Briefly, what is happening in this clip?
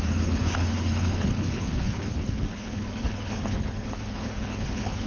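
Off-road motorcycle engine running under way, its note stepping up and down with throttle and gear changes.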